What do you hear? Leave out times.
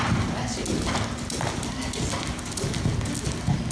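Hoofbeats of a ridden horse moving over sand arena footing, a steady run of footfalls.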